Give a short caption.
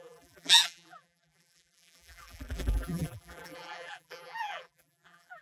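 Parakeets at a tree-hollow nest giving harsh calls that slide down in pitch, in three bunches of calling with a short sharp call between, mixed with rustling and wing flutter.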